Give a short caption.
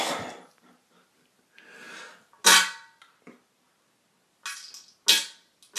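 A person retching and vomiting over and over: a string of loud, short, buzzy heaves.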